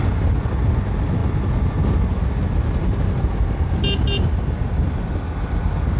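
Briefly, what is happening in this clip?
Heavy wind rumble on the microphone over a Bajaj Pulsar NS125's single-cylinder engine as the motorcycle rides in traffic.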